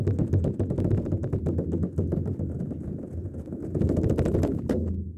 Thunder Drum
This is tupperware (beliebecuyy with an Oem stretchy rubber top cover that seals them water/air tight, So I enjoyed the tone & recorded this. Hope Everyone diggs it!
attack, Drums, tribalDrums, War, WarDrum